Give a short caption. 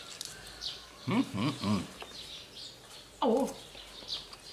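Small birds chirping again and again in the background.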